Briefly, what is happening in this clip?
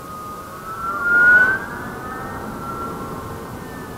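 Zero SR electric motorcycle's drive whining as it rides.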